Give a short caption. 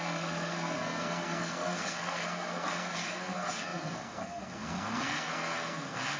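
Engine of a tube-frame off-road trial special 4x4 crawling up a rock section.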